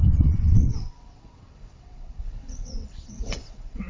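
Wind buffeting the microphone for about the first second, then faint bird chirps and a single sharp crack of a driver striking a golf ball off the tee about three and a half seconds in.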